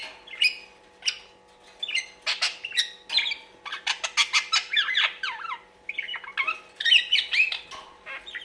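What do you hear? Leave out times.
Budgerigar chattering and warbling in quick, scratchy runs of chirps and squawks broken by short pauses.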